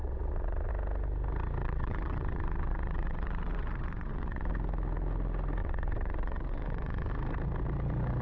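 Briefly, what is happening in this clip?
Onboard sound of a Tillotson 225 single-cylinder four-stroke kart engine racing at full throttle, its revs climbing and dropping again and again through the corners, with other karts' four-stroke engines running close by.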